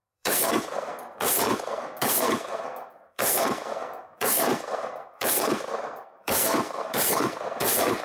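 Daniel Defense MK18 short-barrelled AR-15 pistol firing 77-grain .223 Remington rounds semi-automatically: a string of about nine single shots, roughly one a second, each with a short ringing tail.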